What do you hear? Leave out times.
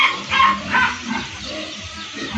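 A dog barking in short runs.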